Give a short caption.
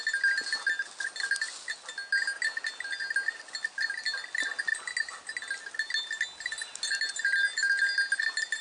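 Bell on a hunting hound's collar jingling continuously and irregularly as the dog moves through the brush: a steady metallic ringing broken by rapid clinks.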